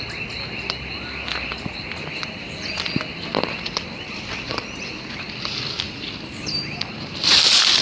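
Slow footsteps and light rustling through weeds, with a faint, steady, high-pitched insect buzz in the background. About seven and a half seconds in there is a loud rustle lasting about half a second.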